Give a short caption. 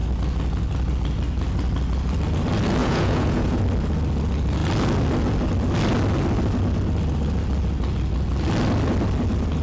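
Harley-Davidson Sportster 1200 Seventy-Two's air-cooled V-twin, through Vance & Hines exhausts, fires up and idles with a deep rumble.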